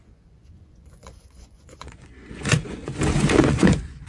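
Black plastic plug trays being handled on a wooden seeding table. A few faint taps at first, then from about two and a half seconds in a run of sharp knocks and scraping.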